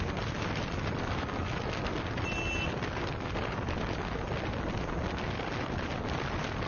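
Steady wind rush on the microphone of a moving Royal Enfield Bullet, with the motorcycle's single-cylinder engine running underneath. A short high beep sounds about two and a half seconds in.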